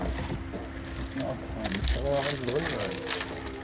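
Soft clicks and light rustles of trading cards and card packs being handled, under quiet, murmured talk and a steady low hum.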